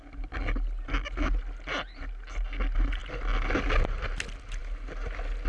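Whitewater of a broken wave rushing around a surfboard, with repeated splashes of spray striking a camera on the board's nose over a steady deep rumble of water and wind buffeting its microphone.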